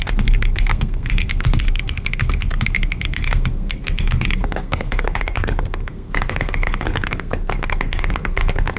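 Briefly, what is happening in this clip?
Continuous fast typing on a Monsgeek M1W aluminium mechanical keyboard with Wuque Studio Morandi linear switches: a dense run of key strikes, broken by a few brief pauses.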